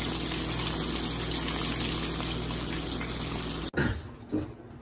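Chicken pieces frying in a skillet of hot oil: a dense, steady sizzle with a low hum beneath. It cuts off abruptly about four seconds in.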